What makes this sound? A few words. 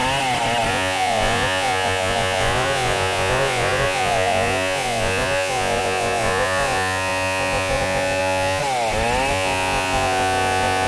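chainsaw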